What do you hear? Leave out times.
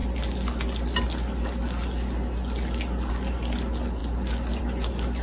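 Beer batter being stirred in a bowl: faint, wet stirring with scattered soft clicks of the utensil against the bowl, over a steady low hum.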